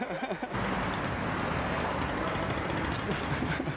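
Busy street background noise: a steady rumble of traffic with a low hum and faint voices. It comes in abruptly under a voice that ends less than a second in.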